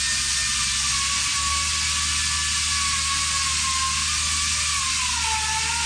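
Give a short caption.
CS Unitec pneumatic concrete chain saw running in a cut through a concrete block.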